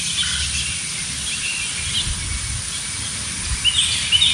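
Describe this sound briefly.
Several birds singing, with short chirping phrases repeated again and again, over a steady low rumble.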